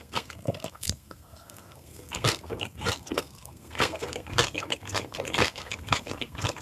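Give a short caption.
Close-miked chewing of raw large-eyed herring sashimi: a dense run of wet crunches and mouth clicks, with a couple of short lulls.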